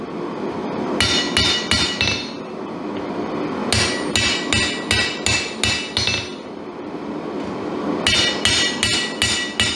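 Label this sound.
hammer on anvil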